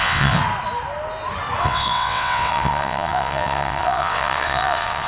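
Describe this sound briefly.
Busy indoor volleyball hall: a steady din of many voices calling and chattering.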